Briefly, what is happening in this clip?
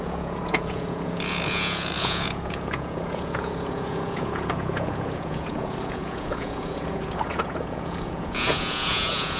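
Trolling reel on a rod fighting a king salmon.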